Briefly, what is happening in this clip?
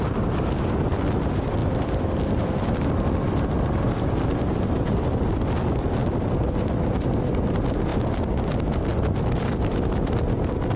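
Kawasaki Ninja ZX-10R's inline-four engine running at a steady highway cruise, its pitch nearly constant, under heavy wind rushing over the microphone.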